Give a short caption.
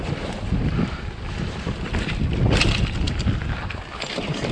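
Wind rushing over a rider-mounted action camera's microphone while a full-suspension mountain bike rolls over dirt, roots and rock, with short knocks and rattles from the bike over bumps.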